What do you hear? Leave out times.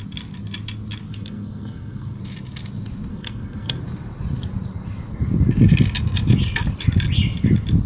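Large tuxedo cat crunching dry kibble from a plastic plate: a steady run of small sharp crunches and clicks as it chews and noses the pieces around.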